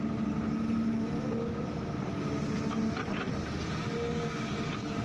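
Volvo excavator's diesel engine running under load, its pitch rising and falling as the hydraulics swing the arm and dump a bucket of earth into a tractor trolley. A few short rattles about three seconds in.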